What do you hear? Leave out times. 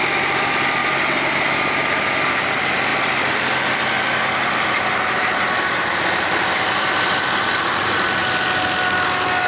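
A tractor-driven wheat thresher at work: the tractor's diesel engine and the thresher's drum and blower make a steady, loud mechanical din.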